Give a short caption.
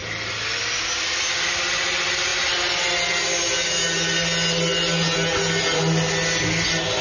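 Angle grinder with a cutting disc running and cutting through a thin steel drum, a steady motor whine over the hiss of the disc on the metal.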